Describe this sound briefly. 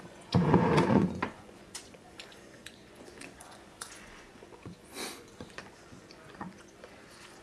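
Table eating sounds: spoon and fork knocking and scraping on plates and a wooden board, with small scattered clicks.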